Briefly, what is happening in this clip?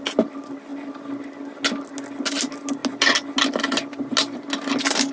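Plastic Lego bricks clicking and rattling as pieces are handled, sorted and pressed together.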